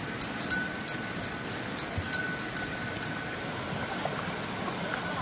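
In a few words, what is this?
cow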